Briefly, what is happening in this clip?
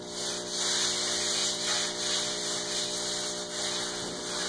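Sandpaper being rubbed by hand over the primed plywood boat hull, 400 grit for light smoothing of bumps in the primer: a hissing rub in uneven strokes that swell and fade. A steady low electrical hum lies underneath.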